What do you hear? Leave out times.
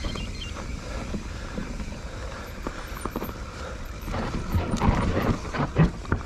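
Lapierre Zesty enduro mountain bike riding down a rough dirt trail, picked up by a chest-mounted GoPro: tyres rolling over dirt and rock, with frequent knocks and rattles from the bike.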